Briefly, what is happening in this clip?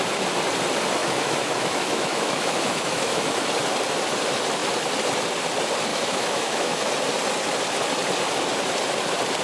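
Spring water cascading over rocks in a small waterfall, heard close up: a steady, loud rushing and splashing.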